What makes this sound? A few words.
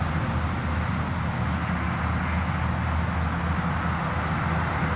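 engine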